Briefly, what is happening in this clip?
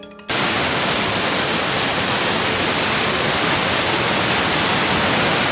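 Pressure cooker venting steam through its weighted whistle valve.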